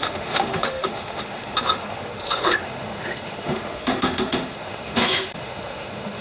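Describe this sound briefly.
A metal ladle stirring and scraping meat, tomato and garlic in a metal pot, with scattered clinks of ladle on pot.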